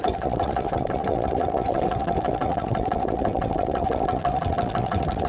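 Kubota horizontal single-cylinder diesel boat engine running steadily, a rapid even beat of firing strokes.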